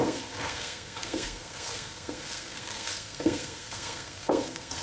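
A spatula stirring and scraping a thick ground-coconut and tomato masala as it sautés in a pan, over a steady sizzle of frying. A few sharper scrapes stand out, one at the start, then two near the end.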